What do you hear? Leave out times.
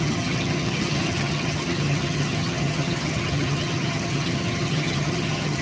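Steady hiss and rumble of a gas stove burner under a lidded wok, with the fish in red chili sauce simmering under the lid.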